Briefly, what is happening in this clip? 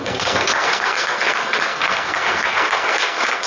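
Crowd of spectators applauding: dense, irregular hand-clapping that breaks out suddenly.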